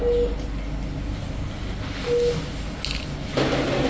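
An operating-theatre patient monitor beeps a short mid-pitched tone about once every two seconds. A sharp click comes about three seconds in, followed by a brief rustle.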